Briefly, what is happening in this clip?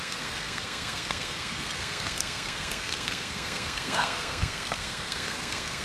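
Steady rain falling on the wet leaves and undergrowth of a woodland floor, with a couple of low thumps.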